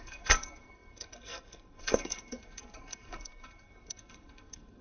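Sharp metal clinks and knocks from adjusting the custom-built fence-tensioning attachment, with two loud strikes in the first half-second and another cluster about two seconds in. Lighter ticks follow, over a faint ringing that stops about four seconds in.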